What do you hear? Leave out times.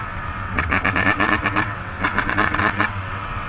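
Dirt bike engine being ridden off-road.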